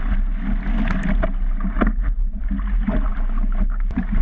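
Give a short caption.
Sea water sloshing and splashing around a surfboard as the surfer paddles and bobs on it, heard close up and muffled, with constant churning and small irregular surges.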